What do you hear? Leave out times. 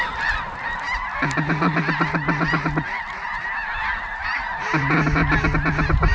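Large flocks of geese calling overhead, a dense, continuous chorus of many overlapping calls.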